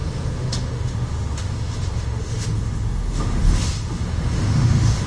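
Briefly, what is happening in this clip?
Inside a Solaris Urbino 12 city bus under way: a steady low rumble of engine and road noise, with a faint whine that rises and falls in pitch as the bus changes speed. A few short rattles come through.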